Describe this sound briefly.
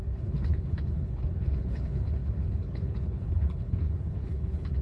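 Steady low rumble of a car driving on an unpaved gravel road, heard from inside the cabin: engine and tyre noise with a faint steady hum, and occasional sharp ticks.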